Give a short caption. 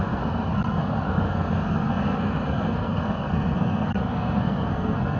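Aircraft engines running steadily on an airport apron: a loud, continuous rush with no blade beat and no rise or fall in pitch.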